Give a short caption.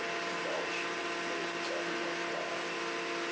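Tinius Olsen universal testing machine running steadily, a hum with several fixed tones, as it pulls a metal test bar past its peak load.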